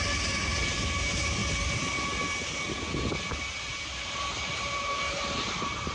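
Diesel locomotives at the rear of a freight train moving away: a low engine rumble with a steady whine that fades steadily. Two sharp clicks come a little past three seconds in.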